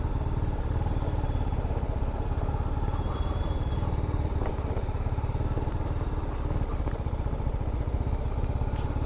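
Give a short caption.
TVS Apache RR310's single-cylinder engine running at a steady pace while the motorcycle rides over a rough, stony track, a constant deep rumble.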